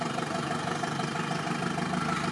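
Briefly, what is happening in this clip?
An engine running steadily.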